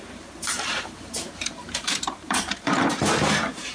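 Plastic clicks and knocks from parts being handled inside a laser printer, with a louder scraping clatter about three seconds in.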